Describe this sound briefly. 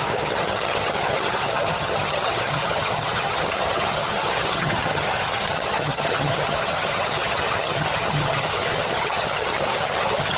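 Steady rush of a shallow freestone mountain stream running over rocks.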